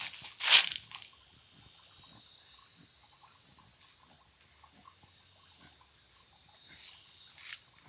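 Night insects shrilling steadily at a high pitch, with a short sharp noise about a second in.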